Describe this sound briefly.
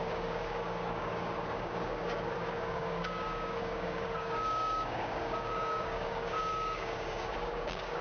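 Skid steer's engine running steadily, heard from inside the cab.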